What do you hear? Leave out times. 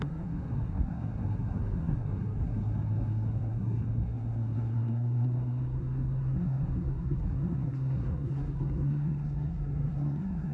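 Steady road noise and engine drone inside a moving car's cabin, a constant low hum over a rumble.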